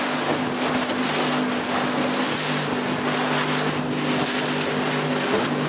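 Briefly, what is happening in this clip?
A small boat's motor running steadily at a constant pitch while under way, over the rush of water and wind along the hull.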